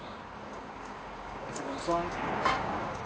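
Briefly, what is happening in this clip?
Scattered light metallic clinks and taps as a vintage Homelite VI-955 chainsaw is handled and its guide bar and chain are taken off.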